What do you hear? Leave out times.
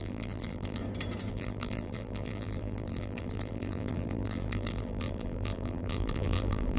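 Centre lathe running with a steel hydraulic cylinder barrel spinning in it.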